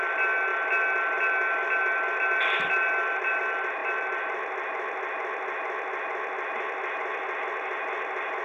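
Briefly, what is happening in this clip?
Diesel locomotive engine sound played by the QSI Quantum sound decoder of an HO-scale Atlas Fairbanks-Morse Train Master, heard through its small onboard speaker.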